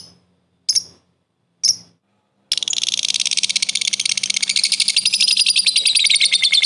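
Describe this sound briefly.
Lovebird calling in its 'ngekek' style.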